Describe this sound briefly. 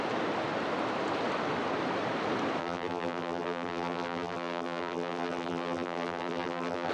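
Shallow river riffle rushing steadily over rocks.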